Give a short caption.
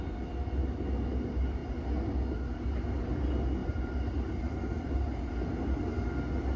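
Running sound inside a JR East E233 series 5000 electric commuter train car at speed: a steady rumble of wheels on rail with faint steady whining tones.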